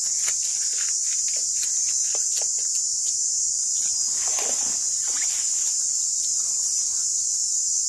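Forest insects keeping up a steady, high-pitched drone, with a few faint rustles near the middle.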